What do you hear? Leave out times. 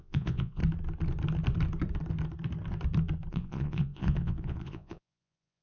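Recording of typing on Gamma Zulu mechanical key switches, Das Keyboard's soft tactile switch.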